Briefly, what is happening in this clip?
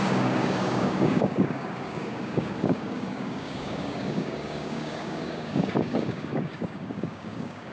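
Heavy construction machinery engine running steadily, with wind on the microphone and a few sharp knocks.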